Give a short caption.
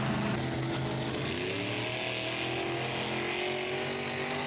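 Engines of off-road vehicles in deep mud: a lifted mud truck and an ATV running and revving, the engine note rising and falling again and again with the throttle.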